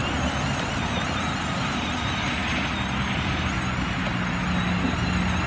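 Electric ride-on toy car's motors running as it drives over grass and dry leaves, with a steady low hum setting in a little past halfway and a faint wavering high tone above it throughout.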